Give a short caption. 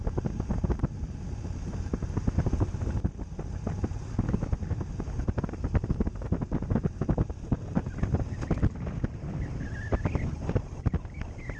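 Motorcycle riding along the road: a steady low engine and road drone under heavy wind buffeting on the microphone.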